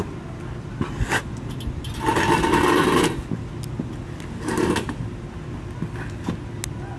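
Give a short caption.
Lock pick and tension wrench working in the keyway of a Master Lock No. 17 laminated steel padlock under heavy tension: scattered small metallic clicks, ticks and scrapes while hunting for binding pins.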